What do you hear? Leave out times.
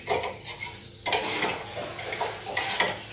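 Steel spoon stirring cereal mix into milk in a small steel pan, scraping and clinking against the metal in irregular strokes.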